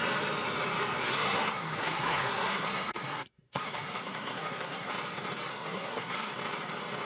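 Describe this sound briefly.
Handheld gas torch burning with a loud, steady hiss as its flame heats the rusty steel bell parts.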